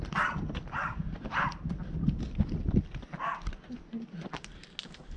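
A dog barking, a quick series of about two barks a second, then one more bark about three and a half seconds in. Footsteps sound near the end.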